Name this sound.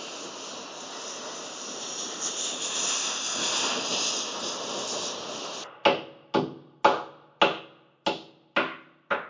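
cutting torch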